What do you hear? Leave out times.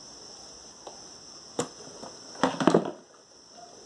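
Irregular clicks and knocks of steel pliers against a spin dryer's metal motor and housing as a rubber motor mount is forced into place.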